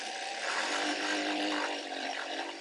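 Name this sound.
engraving tool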